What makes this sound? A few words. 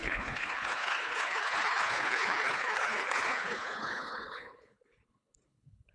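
applause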